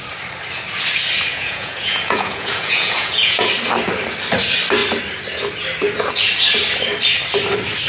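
Wooden spoon stirring black chickpeas and water in a clay cooking pot: a wet swishing, broken by several sharp knocks of the spoon against the pot.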